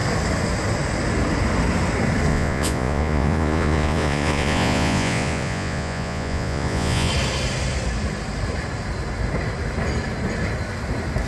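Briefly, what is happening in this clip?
Kagoshima city streetcar running over the points and curve of a street junction, its wheels clicking over the rail joints.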